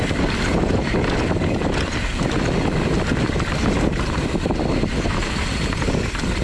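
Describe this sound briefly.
Wind buffeting the microphone.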